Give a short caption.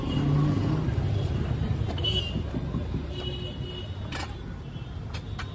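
Steady low rumble of street traffic with background voices.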